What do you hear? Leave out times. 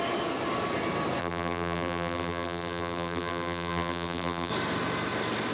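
A double-stack container freight train rolling past: a steady rumble and rattle of cars on the rails.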